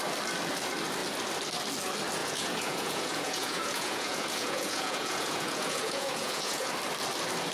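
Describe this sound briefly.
Heavy rain falling steadily, an even hiss studded with many sharp ticks of individual drops striking nearby surfaces.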